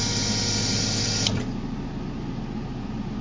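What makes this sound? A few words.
fuel injector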